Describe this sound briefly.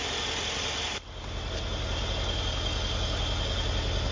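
Mercedes-Benz CL63 AMG's 5.5-litre twin-turbocharged V8 idling with a steady low rumble.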